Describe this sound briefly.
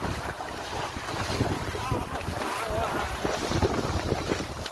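Water buffalo and a loaded wooden cart wading and splashing through muddy field water, with wind buffeting the microphone. Short wavering vocal calls cut through.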